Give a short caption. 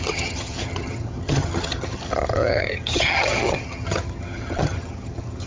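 Hands opening a sealed Yu-Gi-Oh! Legendary Duelists Season 3 card box: scattered sharp clicks and taps from the cardboard and packs being handled, with a few spells of plastic and cardboard rustling, over a steady low hum.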